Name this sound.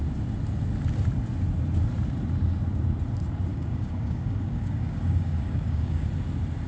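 car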